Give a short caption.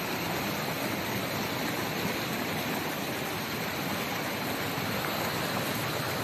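Man-made waterfall.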